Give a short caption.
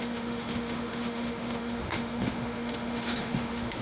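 Wooden spatula and dry spaghetti clicking and knocking against a metal cooking pot as the pasta is pushed down into the water, over a steady hum and faint hiss from the stovetop.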